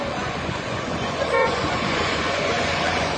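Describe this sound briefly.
Road traffic from a passing convoy of cars, trucks and motorcycles, a steady drone of engines and tyres.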